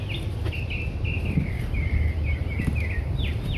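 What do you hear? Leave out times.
A small bird chirping in quick runs of short, high, downward-sliding notes over a steady low outdoor rumble.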